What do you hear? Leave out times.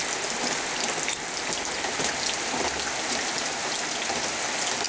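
Rain falling on a corrugated translucent plastic canopy roof.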